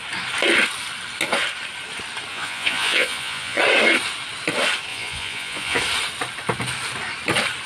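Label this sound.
wok stir-frying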